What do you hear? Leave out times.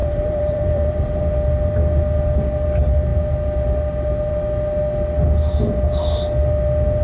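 Freight locomotive cab while running.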